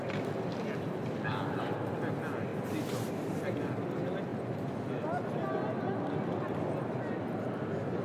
Boarding Announcements at Moynihan Train Hall, New York Penn Station.
United States, 15 February 2022